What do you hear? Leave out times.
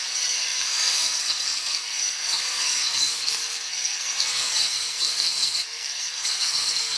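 Handheld angle grinder cutting steel plate, its motor whining steadily while the rasp of the disc on the metal comes and goes as it is pressed in and eased off.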